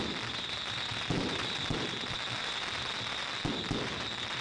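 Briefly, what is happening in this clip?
Strings of firecrackers going off.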